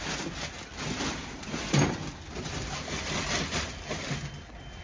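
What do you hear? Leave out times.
Handling noise as a large printer wrapped in a plastic bag is shifted onto a metal hand truck: plastic rustling and light knocks.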